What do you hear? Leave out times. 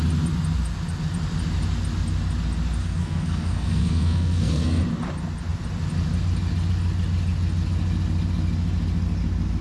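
Vehicle engine running at a steady speed, a deep continuous drone.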